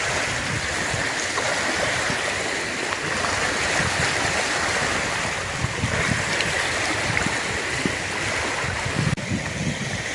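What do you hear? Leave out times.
Small wind-driven waves lapping steadily at a lakeshore, with wind gusts buffeting the microphone.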